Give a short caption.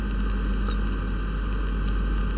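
Steady hiss and low mains hum from the recording setup, with a few faint clicks.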